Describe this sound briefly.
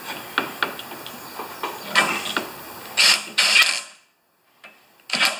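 Hand tools and metal parts of a snow thrower's engine compartment clicking, scraping and clattering as they are handled.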